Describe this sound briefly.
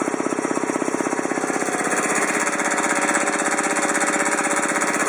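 Ingersoll Rand T30 two-stage piston air compressor, driven by a Baldor electric motor, running steadily with a rapid, even pulse.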